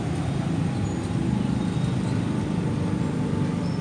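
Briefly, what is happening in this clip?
Steel pot of giant sea snails at a rolling boil over a gas burner: a steady low rumble of flame and bubbling water.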